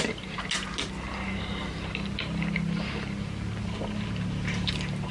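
Close-miked slurping and wet chewing of spicy ramen noodles: three sharp slurps in the first second, then quieter chewing and mouth sounds over a low steady hum.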